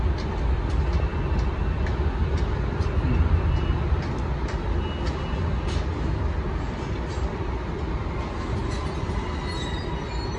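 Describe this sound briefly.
Distant jet airliner engines at takeoff power.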